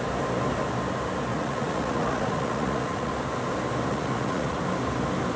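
Steady background hiss with a low hum, like a running fan or air conditioner, at an even level with no distinct events.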